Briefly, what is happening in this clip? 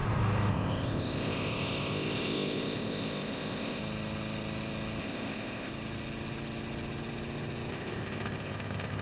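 Exhaust of a 2004 Subaru Impreza WRX's turbocharged flat-four, heard at the tip of its decat straight-through system while driving.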